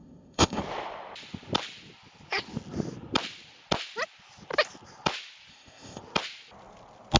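Semi-automatic pistol fired nine times in slow succession, the shots roughly half a second to a second apart; a brief ringing follows the last shot.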